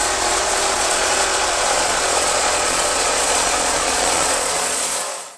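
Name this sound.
power tool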